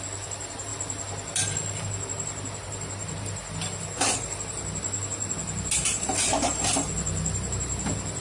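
A few sharp metal clicks and clatters of a spoon and utensils against a steel kadhai on a gas stove as cumin seeds go into the hot oil, the loudest about three and a half seconds in and a quick cluster near the end, over a steady low hum.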